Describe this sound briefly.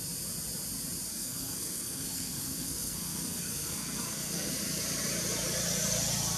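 Steady outdoor background noise.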